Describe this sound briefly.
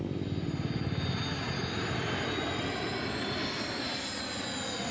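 Sukhoi Su-30MKM fighter's twin jet engines in afterburner, passing low overhead.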